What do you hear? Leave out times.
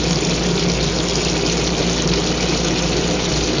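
Chicken adobo simmering in an aluminium pan, a steady bubbling hiss of the sauce over a low hum.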